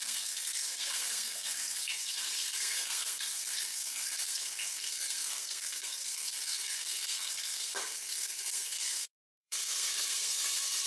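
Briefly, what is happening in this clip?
Flour-coated torpedo scad (chencaru) shallow-frying in oil under a glass pan lid: a steady sizzle with scattered crackles.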